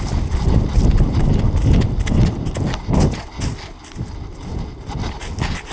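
Belgian Malinois galloping with a camera strapped to its back: a rhythmic thudding of its running strides and the jolting mount, several beats a second, loudest in the first half.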